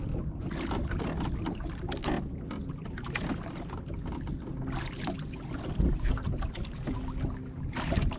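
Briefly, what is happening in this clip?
Waves lapping and slapping against the hull of a small wooden outrigger boat, with wind gusting on the microphone. Short irregular splashes come throughout, and a low steady hum comes and goes underneath.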